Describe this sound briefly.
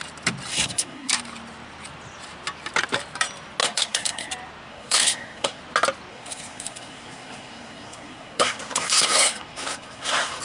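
Folding Firebox G2 5-inch stove being opened out: its thin steel panels clink and click sharply as they swing and lock into place, with a short metallic ring now and then.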